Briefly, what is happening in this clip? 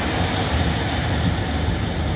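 Class 150 Sprinter diesel multiple unit pulling away from the platform.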